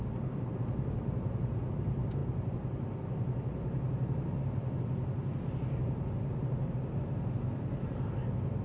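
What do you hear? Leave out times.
Steady low drone of a car's engine and road noise, heard from inside the cabin while driving.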